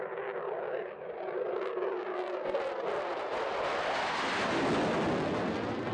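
F-16 fighter jet climbing out after takeoff and passing overhead: loud jet engine noise that builds to its loudest about four and a half seconds in, with a crackling, rasping edge and a sweeping, phasing quality.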